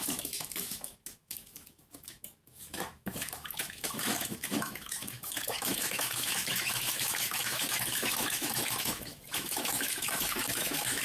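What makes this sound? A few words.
water splashing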